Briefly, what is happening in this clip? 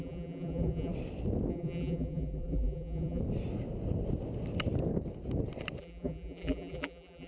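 Skis scraping and carving on snow, mixed with wind buffeting the camera's microphone, in rough surges with the turns of a fast downhill run.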